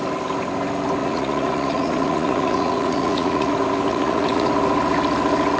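Small boat's outboard motor running steadily with an even hum, gradually getting a little louder.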